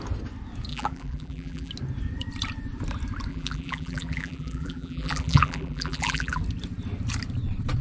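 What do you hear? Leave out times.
Water dripping and splashing in a basin as hands move pieces of cut tuna and its head around in it, with scattered small drips and sloshes over a steady low hum.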